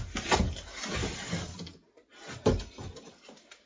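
Cardboard scraping and knocking as a smaller box is pulled out of a large cardboard shipping box, with one sharper knock about two and a half seconds in, then faint handling.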